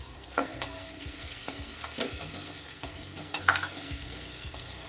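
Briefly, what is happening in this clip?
Chopped onion and capsicum sizzling in hot oil in a metal kadai while a metal spoon stirs them, scraping and knocking against the pan. A few of the knocks leave the pan ringing briefly.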